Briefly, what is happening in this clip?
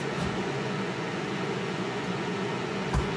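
Steady hum of a running kitchen appliance.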